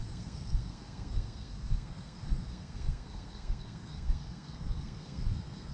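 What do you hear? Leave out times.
Crickets chirping in the grass.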